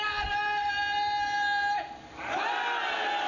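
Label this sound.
chanting voice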